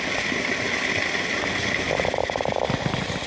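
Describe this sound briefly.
Water spilling over a small stone outlet and splashing into a shallow stream bed, a steady rushing.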